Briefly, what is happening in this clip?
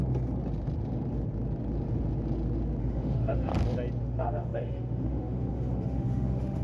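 A heavy truck's diesel engine drones steadily, heard from inside the cab while driving, with a low pitch that shifts a little as it goes.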